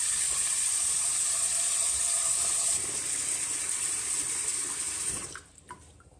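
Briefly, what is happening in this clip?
Cold tap water running from a kitchen faucet into a stainless steel pot of freshly boiled eggs in a steel sink, a steady rush, to cool the hot eggs quickly.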